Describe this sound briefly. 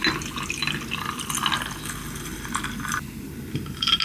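Ice cubes dropped one by one into a tall drinking glass, clinking against the glass and each other.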